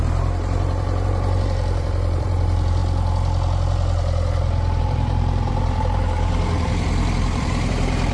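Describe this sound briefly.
JCB 3DX backhoe loader's diesel engine working, its revs rising and falling again and again under load.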